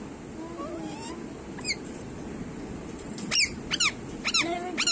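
Rose-ringed parakeet calling, agitated. A few quieter warbling notes come first. From about two-thirds of the way in, a quick run of about six loud, sharp shrieks follows, each falling steeply in pitch.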